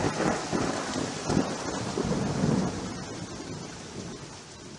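Rolling thunder over steady rain, dying away gradually.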